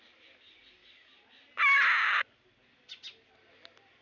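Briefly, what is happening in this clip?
Baby parrots calling.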